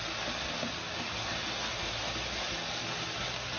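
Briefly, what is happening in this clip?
Garlic scapes and flat fish cake stir-frying in a hot nonstick pan, a steady sizzle from soy sauce poured around the hot edge of the pan as they are stirred.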